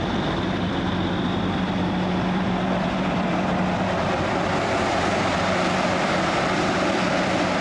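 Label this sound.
truck engine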